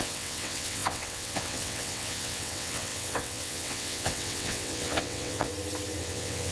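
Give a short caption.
Tap water running steadily into a bowl of gold oyster mushrooms, with scattered light clicks as a wire mesh skimmer scoops through them.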